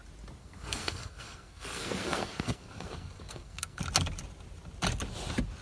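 Scattered light plastic clicks and rattles as the wiring connectors are unclipped from a Toyota Corolla's wiper switch on the steering column, with a brief rustling swell about two seconds in.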